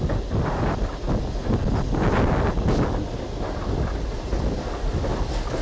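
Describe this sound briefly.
Strasburg Rail Road train running along, loud and steady, heavily buffeted by wind on the microphone.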